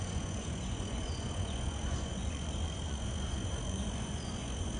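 Outdoor park ambience: a steady high-pitched insect drone over a low, even rumble, with a few faint short chirps of small birds.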